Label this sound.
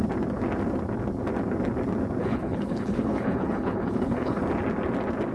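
wind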